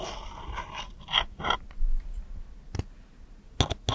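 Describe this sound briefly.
A metal ear pick scraping and poking inside the microphone capsule of a Zoom handheld recorder, making close, crackly scratches and quick clicks in uneven runs.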